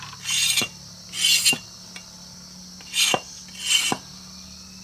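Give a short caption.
Insects shrilling steadily in a high pulsing chorus.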